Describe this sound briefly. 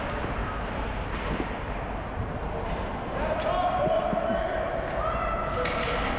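Ice hockey game sounds in an echoing arena: sticks and puck clacking against the ice and boards.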